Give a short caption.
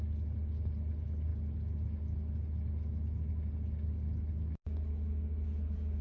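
Steady low machine hum.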